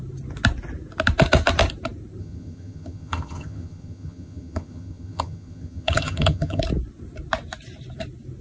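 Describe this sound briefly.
Plastic fork clicking and scraping against plastic tubs while scooping thick hair conditioner, in scattered clicks with several short bursts of rapid clicking.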